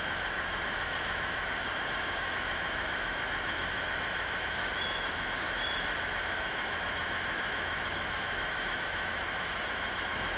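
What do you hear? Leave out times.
JR 701 series electric train standing at the platform with its on-board equipment running: a steady low hum under a constant high-pitched whine.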